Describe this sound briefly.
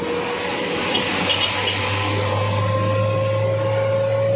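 Truck engine pulling steadily under acceleration, its pitch rising slowly and evenly throughout.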